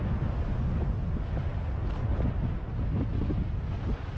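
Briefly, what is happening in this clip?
Wind rushing over the camera microphone of a downhill skier, with the skis running on groomed snow.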